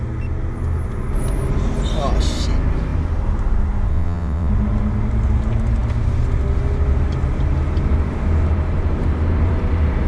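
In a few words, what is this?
car engine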